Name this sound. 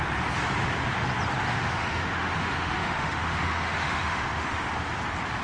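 vehicle engine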